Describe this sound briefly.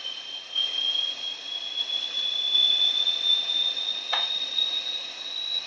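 Frequency-response test tone played back from a type I cassette on a Sony TC-D5 recorder: a single pure tone rising slowly from about 3 kHz to about 4.4 kHz, over steady hiss.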